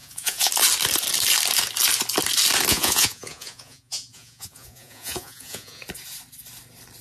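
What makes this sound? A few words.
foil wrapper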